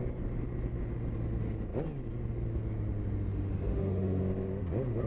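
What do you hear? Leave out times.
Suzuki GSX-R750 inline-four engine running under way as the motorcycle is ridden.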